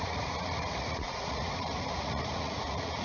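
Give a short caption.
Meltwater pouring over a low man-made dam spillway several feet high, a steady, loud rushing of falling water.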